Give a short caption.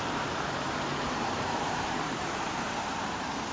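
Steady road traffic on a multi-lane street.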